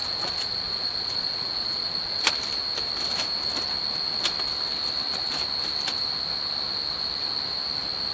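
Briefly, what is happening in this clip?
Night insect chorus.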